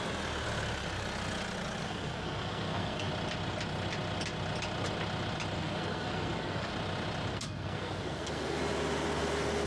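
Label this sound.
tractor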